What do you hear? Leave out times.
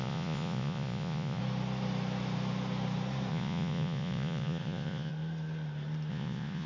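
Ferrari 458's V8 engine running at a steady low idle drone.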